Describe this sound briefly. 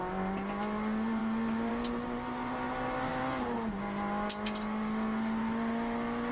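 In-car sound of a Citroën Saxo Group N rally car's four-cylinder engine pulling hard at high revs, the pitch climbing steadily.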